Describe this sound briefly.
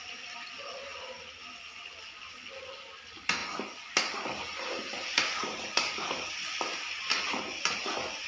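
Chicken curry sizzling and frying in a metal kadai on a gas burner, while a spatula stirs it and knocks and scrapes against the pan.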